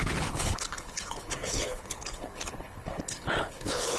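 Close-miked eating of braised spicy lamb shank: biting and chewing the meat off the bone, in irregular clicks and bites. The loudest cluster is in the first second, with another strong bite about three and a half seconds in.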